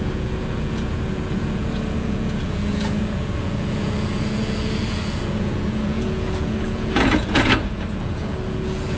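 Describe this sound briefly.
Volvo EC380E crawler excavator's diesel engine and hydraulics running steadily under load, heard from inside the cab, the pitch shifting slightly as the boom and bucket work.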